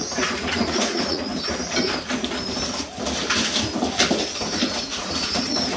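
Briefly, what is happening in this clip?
Serbian Highflyer pigeons cooing.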